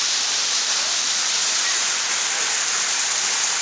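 Heavy rain mixed with hail pouring down onto the ground and grass, a loud, steady hiss.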